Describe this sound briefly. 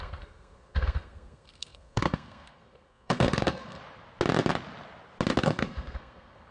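Aerial fireworks shells bursting.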